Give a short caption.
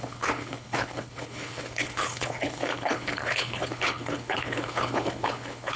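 Close-miked biting and chewing of crispy sweet and sour pork in a glutinous-rice batter (chapssal tangsuyuk), with many small irregular crunches and wet clicks throughout.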